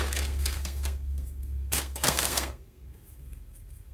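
Handling noise of a pressing board and a square acrylic quilting ruler being moved and set down on a pressing table. A rustling scrape comes first, then a sharp click and another rustle about two seconds in.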